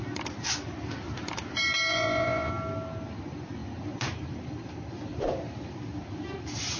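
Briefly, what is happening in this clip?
Steady hum of bakery machinery, a rotating flatbread oven and dough sheeter, with repeated sharp slaps and knocks as dough is handled and slapped onto the baking pad and oven.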